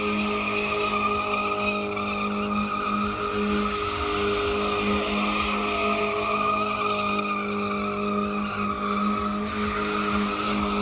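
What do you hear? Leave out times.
BMW E30 coupe doing burnout donuts: the engine held at steady high revs while the spinning rear tyres screech without a break.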